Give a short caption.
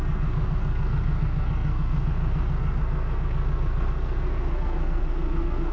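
TYM T474 tractor's diesel engine idling steadily, heard from inside the closed cab, with an even low pulsing rumble. It is warming up at idle after a cold start.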